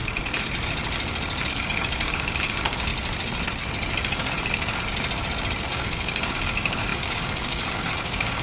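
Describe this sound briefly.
A Pathescope Baby hand-crank projector of around 1930 running a 9.5 mm film.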